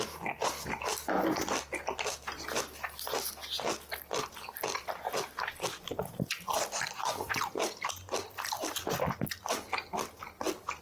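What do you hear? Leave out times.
Close-miked eating: a person chewing and crunching mouthfuls of food.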